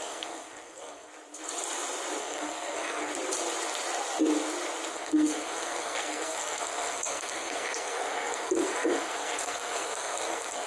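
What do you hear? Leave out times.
Battered cauliflower pieces deep-frying in hot oil: a steady sizzle with a few sharper pops and crackles.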